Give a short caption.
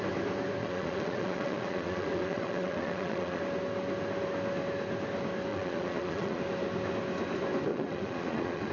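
Tokyu 8500 series electric train running at a steady speed, its traction motors and gears giving a steady two-note whine over rail and wheel rumble with clickety-clack from the track joints, heard from the leading motor car.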